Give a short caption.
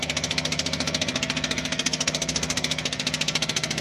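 Small fishing boat's engine running steadily and close at an even speed.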